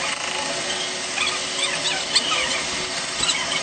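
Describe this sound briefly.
Metal lathe boring out an atta chakki bearing cup: the cutting tool scrapes against the spinning metal with many short, repeated squeals over the steady hum of the running lathe.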